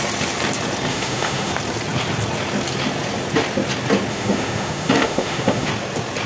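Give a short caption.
Hot oil sizzling loudly as a freshly shaped urad dal vada goes into a pan of oil for deep-frying.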